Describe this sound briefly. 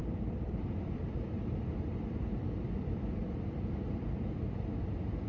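Steady low cabin roar inside an Airbus A320-232 on final approach, heard from a window seat beside its IAE V2500 turbofan engine.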